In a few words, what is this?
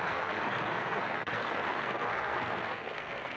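applause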